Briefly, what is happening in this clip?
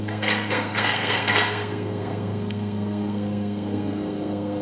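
Bolts and a wrench knocking against a steel drill-rig mast while the mast bolts are fitted.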